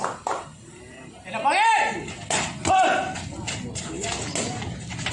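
Sharp smacks of a sepak takraw ball being kicked during a rally, a few quick ones near the start and two louder ones around the middle, with a player's drawn-out shout in between.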